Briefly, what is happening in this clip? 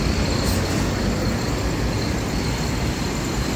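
Steady noise of road traffic: cars and trucks passing on a busy multi-lane road, with a strong low rumble.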